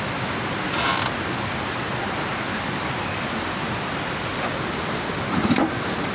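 Potatoes being prepared by hand: a brief scrape of a Y-shaped vegetable peeler on a potato, then a single sharp knock of a kitchen knife cutting through a potato onto the cutting board about five and a half seconds in, over the steady rush of a stream.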